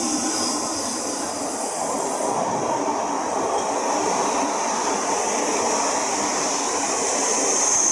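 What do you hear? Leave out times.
Electric-hauled passenger train running in alongside the platform: a steady rumble of wheels and coaches over the rails.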